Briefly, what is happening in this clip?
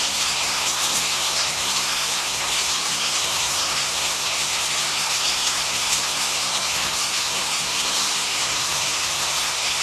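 Steady recorded rain: an even hiss with scattered faint drop ticks, unchanging throughout.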